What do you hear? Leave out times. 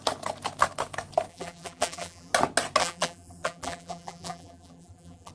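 Wire balloon whisk beating eggs and sugar by hand in a plastic bowl: a rapid, continuous clicking and rattling as the wires strike the bowl.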